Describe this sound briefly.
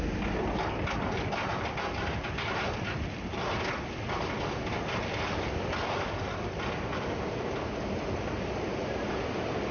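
A heavy engine running with a steady hum, with a few sharp knocks.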